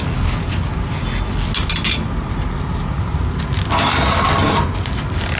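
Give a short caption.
Steel self-adjusting locking C-clamps being handled: a few sharp metallic clicks and clacks.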